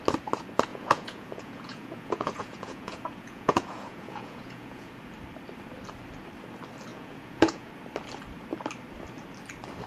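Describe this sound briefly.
Close-miked eating sounds of someone eating lasagna: chewing and mouth smacks in short clusters, with scattered sharp clicks.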